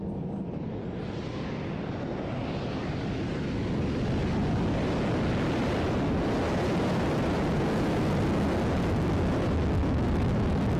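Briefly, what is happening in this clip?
F/A-18E Super Hornet's twin General Electric F414 turbofans on the takeoff run and climb-out with afterburners lit.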